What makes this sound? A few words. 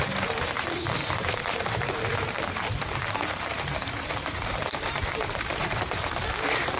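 ambience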